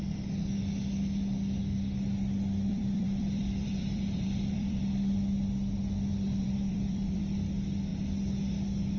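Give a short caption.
Spray booth fans running with a steady low hum.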